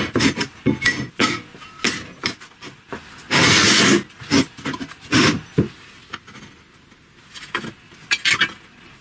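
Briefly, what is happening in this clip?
A hand file scraping along steel square tubing in irregular strokes, with the clatter of the tubes being handled.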